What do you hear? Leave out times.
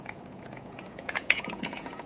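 Scattered small clicks and taps as a glo Hyper X2 heated tobacco device is handled and pried apart.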